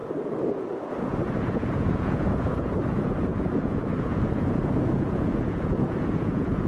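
Wind buffeting the microphone as a loud, steady rushing noise, with a heavy low rumble setting in about half a second in.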